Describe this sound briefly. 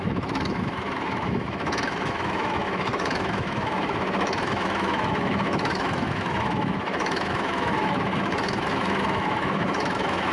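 Tractor engine idling steadily, a constant low hum.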